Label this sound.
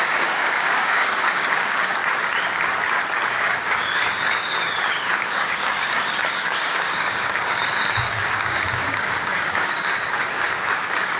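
crowd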